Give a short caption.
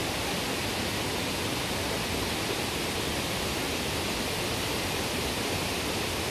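Waterfall rushing steadily, a dense roar of falling water.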